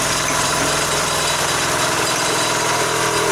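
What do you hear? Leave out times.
Steady machine hum with shifting low tones.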